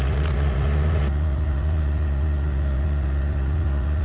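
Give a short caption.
An engine running steadily at an even speed, a loud low hum. It cuts in and out abruptly.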